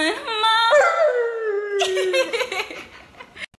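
Husky howling in long, drawn-out notes that step up and down in pitch, then about a second in a loud howl that slides slowly downward.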